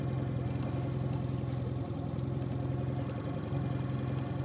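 Small outboard motor running steadily at low trolling speed.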